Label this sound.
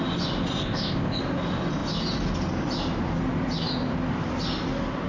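bird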